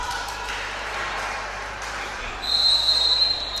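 Volleyball referee's whistle: one long steady blast of about a second and a half, starting near three seconds in, that authorises the serve and starts play.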